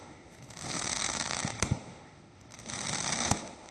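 Aerial fireworks crackling in two spells, each about a second long and each ending in a sharp bang.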